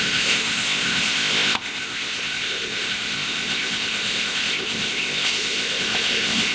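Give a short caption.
Live-steam miniature locomotive in steam.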